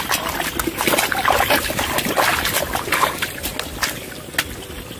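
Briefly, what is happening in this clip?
Feet and hands sloshing and squelching through shallow muddy water, with irregular small splashes and drips as people wade and grope in the mud for fish.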